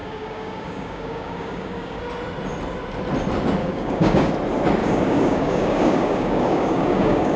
Soundscapes > Urban
TRNInt-XY Zoom H4e Subway station atmosphere SoAM Sound of Solid and Gaseous Pt 1 almost only trains
acoustic, announcement, field-recording, metro, station, subway, train, underground